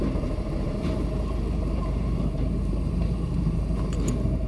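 Fire truck engine and pump running steadily, with a few faint clicks about four seconds in.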